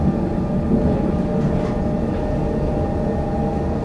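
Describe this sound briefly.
Cabin noise inside a Comeng electric suburban train running along the line: a steady rumble of wheels on rail, with a motor whine that climbs slowly in pitch as the train gathers speed. A few faint clicks come through.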